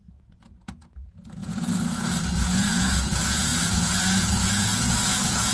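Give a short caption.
Hand-cranked LEGO gear train made of plastic gears spinning a wheel flywheel up to several thousand RPM. A few faint clicks come first.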